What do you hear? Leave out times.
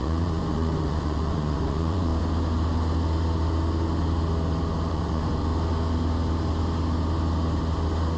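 Cessna 172's piston engine and propeller running steadily in flight, heard from inside the cabin as an even low drone with airflow hiss.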